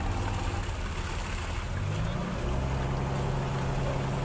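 Fishing boat's engine running steadily; about one and a half seconds in its pitch rises as it speeds up, then holds at the higher note.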